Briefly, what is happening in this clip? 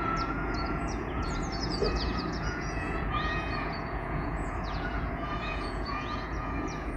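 Birds chirping and twittering continuously over a steady outdoor background hum.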